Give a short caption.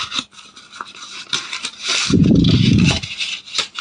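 Paper red envelopes and a banknote being handled: crisp rustling and crinkling of paper.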